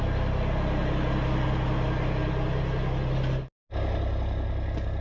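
Semi truck's diesel engine idling steadily. The sound cuts out for a split second about three and a half seconds in, then resumes.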